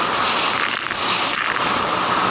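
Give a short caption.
A rigid inflatable boat running fast through the waves: wind on the microphone and rushing water and spray over a steady drone.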